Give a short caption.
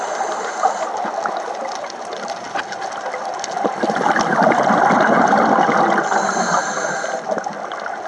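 Scuba diver breathing through a regulator, recorded underwater.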